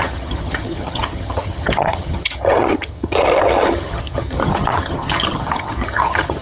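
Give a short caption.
Close-miked eating sounds of truffle cream spaghetti.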